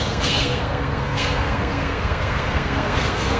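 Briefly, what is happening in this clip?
Birds calling in the tree canopy: many short squawks and chirps scattered throughout, over a steady low background rumble.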